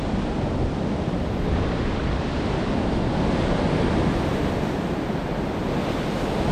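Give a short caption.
Ocean surf breaking and washing up the sand at the water's edge: a continuous rush that swells and eases as the waves come in, with wind rumbling on the microphone.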